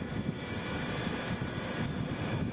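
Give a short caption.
Steady drone of heavy engines running, with several thin, steady high whining tones over it.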